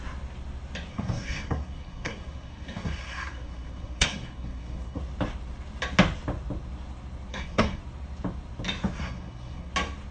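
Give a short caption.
A cooking utensil scraping and clinking against a frying pan as mixed vegetables are stirred, in irregular knocks and scrapes.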